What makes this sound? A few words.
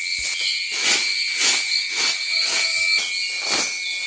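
hoe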